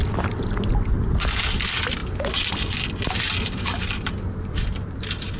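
Water draining and pebbles rattling in a perforated stainless steel beach scoop as it is shaken, in several short bursts.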